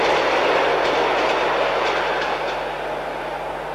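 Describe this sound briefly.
Rhaetian Railway electric locomotive and passenger coaches passing on metre-gauge track.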